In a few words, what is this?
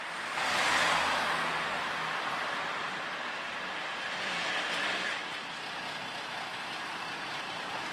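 traffic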